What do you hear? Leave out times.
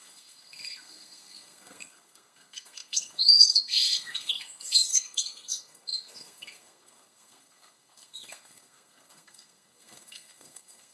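Gouldian finches chirping in three bursts of quick, high calls, some rising and some falling.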